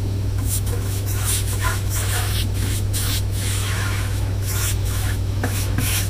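Paintbrush strokes spreading wet liquid wood coating over a painted wooden tabletop: faint, repeated swishes one after another, over a steady low hum.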